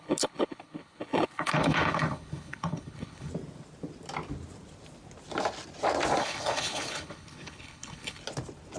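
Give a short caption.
Handling noises at a workbench.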